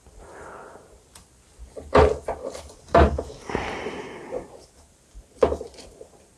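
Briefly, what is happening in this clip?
Handling noises from plastic printer parts: irregular clicks and knocks as a cable drag chain and hotend wiring are worked on by gloved hands.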